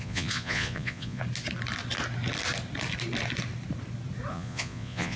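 Plastic bags of wax melts crinkling and rustling as they are handled, in short, irregular crackles over a faint steady hum.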